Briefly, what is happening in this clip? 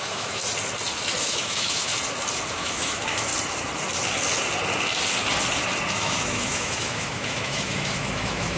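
Rain falling steadily on palm fronds and paving, with many separate drop hits.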